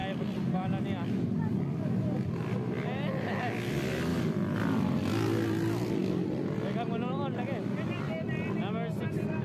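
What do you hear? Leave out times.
Small underbone racing motorcycles running on a dirt motocross track, their engines revving up and down, mixed with the constant voices of a crowd of spectators.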